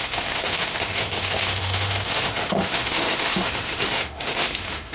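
Plastic mailer bag being torn open and handled, the plastic crinkling throughout, with two louder clicks, one about halfway and one near the end.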